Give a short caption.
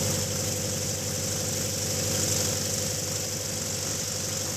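Light-aircraft piston engine idling with the propeller turning: a steady hum over a constant hiss, slowly growing louder.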